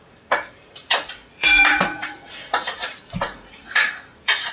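Metal spoon clicking and tapping against a bowl while stirring slime, with one louder ringing clink about one and a half seconds in.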